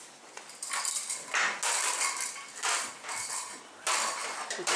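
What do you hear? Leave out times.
Toy xylophone struck with a mallet.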